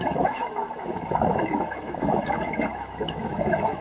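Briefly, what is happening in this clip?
Scuba diver breathing through a regulator underwater.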